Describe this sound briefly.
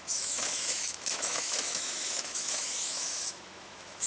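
Aerosol spray paint can with a fat cap spraying silver paint onto a steel tank car, hissing in long bursts broken by short pauses as the nozzle is pressed and released.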